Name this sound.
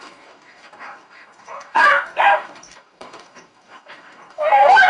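dog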